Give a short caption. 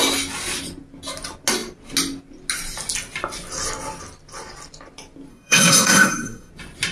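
Metal fork scraping and clinking against a steel plate while picking up chow mein noodles: a series of short scrapes and clicks.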